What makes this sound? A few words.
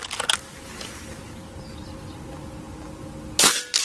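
air rifle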